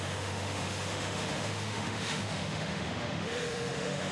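Racing trucks' diesel engines running steadily on the circuit, a low even engine note, with a higher note rising slightly near the end.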